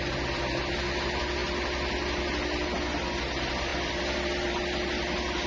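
Concrete pump and transit mixer truck running: a steady, loud engine and machinery drone with a constant hum and no distinct knocks.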